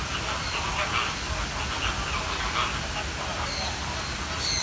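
Birds calling with many short, repeated notes over a low steady rumble.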